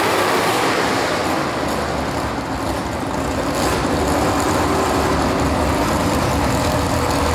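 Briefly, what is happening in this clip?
Pulling truck's engine at high revs under load, its pitch wavering.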